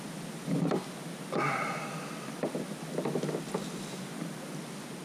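Handling noises aboard a fishing kayak: a few scattered knocks and clicks, the loudest about one and a half seconds in, followed at once by a brief pitched squeak. A small cluster of clicks comes near the middle.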